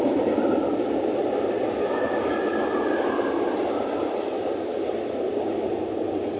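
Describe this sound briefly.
A train passing close by.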